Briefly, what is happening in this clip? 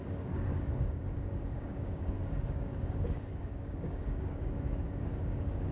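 Volvo B7TL double-decker bus heard from inside the lower deck while driving at a steady speed: the engine's low rumble with a constant vacuum-cleaner-like whine, the "hoover" sound these buses are known for.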